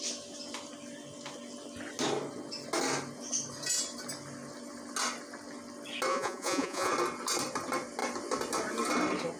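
Steel ladle knocking against a metal cooking pot of simmering curry, a few separate knocks, then a quick run of metallic clinks and clatters as a metal lid is set on the pot with tongs.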